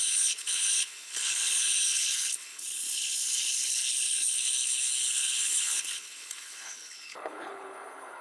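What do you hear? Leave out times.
A wood lathe turning tool cutting across the face of a spinning disc of hard wood.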